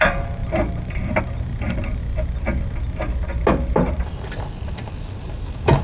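Ratchet with a 7mm Allen bit working a brake caliper mounting bolt: irregular ratchet clicks with a few louder metallic clinks.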